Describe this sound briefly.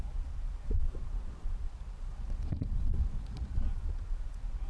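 Wind buffeting the microphone in gusts: a low rumble that swells and drops throughout.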